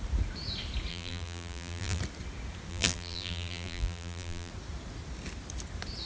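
A songbird sings the same short high phrase three times, about every two and a half seconds, over a low rumble of wind and camera handling. A few sharp clicks come in between, the loudest about two and a half seconds in.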